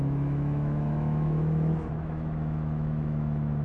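Nissan 240SX's KA24 four-cylinder engine pulling under acceleration, heard from inside the cabin, rising slowly in pitch. About two seconds in, the sound dips briefly for an upshift, then the engine pulls again at a lower pitch.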